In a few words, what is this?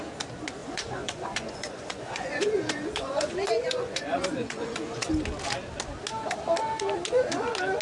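hand clapping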